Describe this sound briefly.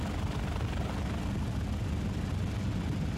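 Bell 47 helicopter flying low.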